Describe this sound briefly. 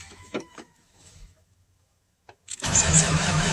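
A few faint clicks.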